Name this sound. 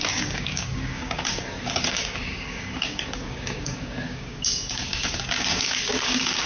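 plastic packet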